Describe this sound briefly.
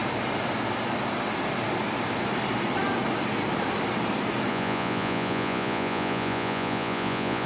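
Screw-compressor water chillers running in a chiller plant: a steady mechanical drone with a constant high-pitched whine over it.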